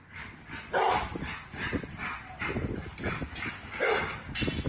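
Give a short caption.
American bully puppies barking and yipping in quick runs of short, sharp calls.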